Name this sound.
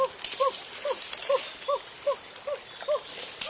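bird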